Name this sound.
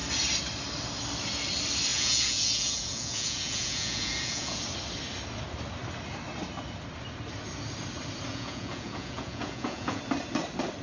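freight train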